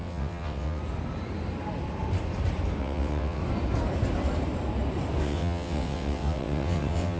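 Street traffic with a motor vehicle's engine running close by, a steady low rumble, under the voices of passersby.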